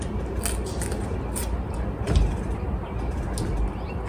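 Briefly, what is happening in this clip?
Hands picking through boiled blue crabs in a plastic tub: scattered small clicks and cracks of shell, over a steady low background rumble.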